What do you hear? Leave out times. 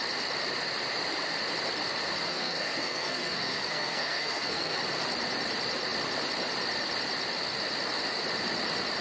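Steady insect chorus.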